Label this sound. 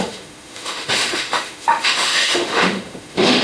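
file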